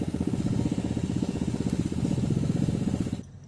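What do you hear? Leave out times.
Small air-cooled boat engine running steadily at a fast, even beat. It is mounted in the hull of a long-tail racing boat and is being held by hand while its alignment is set.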